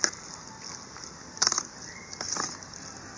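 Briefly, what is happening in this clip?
Steel spoon clinking and scraping against a stainless steel bowl while curd rice is stirred, in irregular sharp clicks over a faint steady hiss.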